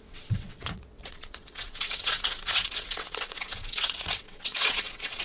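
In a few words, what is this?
foil wrapper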